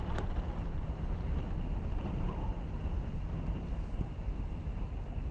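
Steady low rumble of wind buffeting a car-roof-mounted microphone, mixed with the road and engine noise of the car driving slowly.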